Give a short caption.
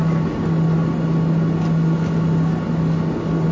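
Inside the cabin of a Boeing 737 jet airliner: the engines run at a steady taxi setting, a constant drone and rumble with a low hum, as the plane moves along the runway.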